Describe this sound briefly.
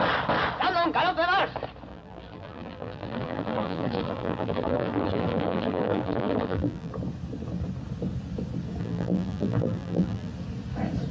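A brief burst of voices.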